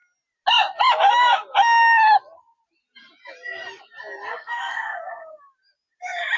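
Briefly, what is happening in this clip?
Gamefowl roosters crowing.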